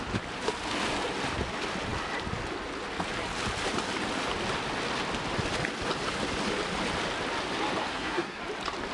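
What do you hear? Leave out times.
Small lake waves lapping and washing against shoreline boulders, a steady wash of water noise. Wind rumbles in gusts on the microphone.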